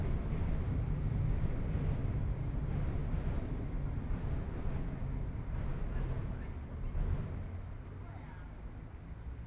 Xinbeitou Branch Line, Taipei - Walking beneath the track
Walking beneath the track, from MRT station, Traffic Sound, Motorcycle Sound, Trains traveling through, Clammy cloudy, Binaural recordings, Zoom H4n+ Soundman OKM II
Taipei City, Taiwan